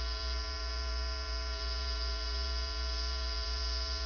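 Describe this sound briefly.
Steady electrical mains hum with a high-pitched whine from a malfunctioning audio feed, an unchanging set of tones with nothing else in it.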